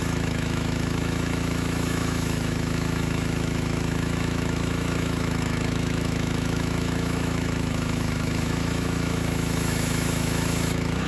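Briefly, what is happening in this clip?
Small 190cc gas engine running steadily, driving a 3000 PSI triplex pressure-washer pump on its first run, which works well.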